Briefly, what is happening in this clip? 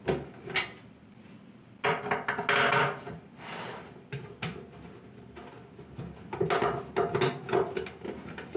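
Screwdriver turning out screws from the plastic base of a Snapple mixer grinder, with irregular clicks, scrapes and knocks as the plastic housing is handled and taken apart.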